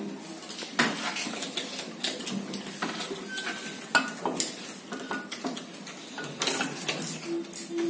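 Scattered metal clinks and knocks as a manual gearbox is assembled by hand: the cast aluminium rear extension housing is slid over the main shaft and seated against the gearbox casing.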